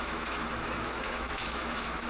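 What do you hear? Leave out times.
Foil wrapper of a football trading-card pack crinkling and tearing as it is opened and pulled off the cards, with scattered short crackles, over a steady low hum.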